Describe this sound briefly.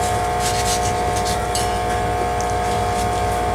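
A kitchen knife slicing through a peeled mango held in the hand: a few faint, soft cuts and scrapes over a steady background hum.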